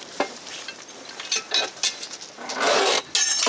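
Railway coupling link clinking and knocking against the drawhook between two vehicles, in irregular metal clinks, with a longer rattling scrape about two and a half seconds in and a ringing clink near the end.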